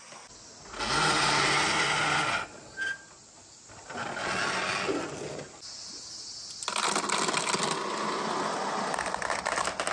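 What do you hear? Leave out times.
Many marbles rolling and clattering down a wooden marble-run track in a dense rattle of clicks.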